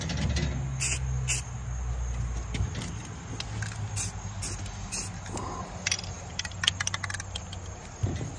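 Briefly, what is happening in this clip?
Several short hissing bursts from an aerosol spray-paint can, putting touch-up paint on freshly welded steel to keep rust off. A low steady hum runs underneath for most of it.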